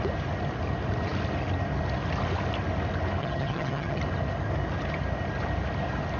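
Small waves lapping and splashing against shoreline rocks, over a steady low rumble, fading out near the end.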